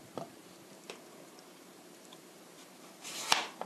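Kitchen knife slicing through a zucchini onto a plastic cutting board: a couple of soft knocks in the first second or so, then a louder cut with a short rustle near the end.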